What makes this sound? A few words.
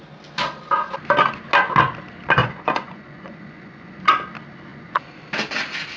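clinking objects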